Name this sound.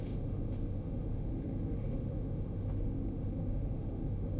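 stylus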